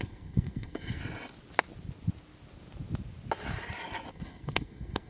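About half a dozen sharp knocks of a knife on a wooden cutting board, with two spells of rustling as the cut çiriş greens and the metal bowl are handled.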